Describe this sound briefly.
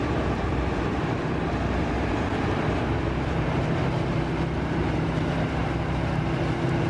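Claas Dominator 208 Mega combine harvester working in a sunflower crop: its diesel engine and threshing machinery running steadily under load.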